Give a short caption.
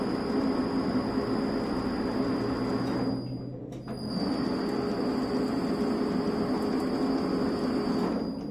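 Homemade lathe driven by two variable-frequency-drive motors running while the threading tool cuts a 3 mm pitch thread on a pipe: a steady whine with a low hum over a noisy cutting hiss.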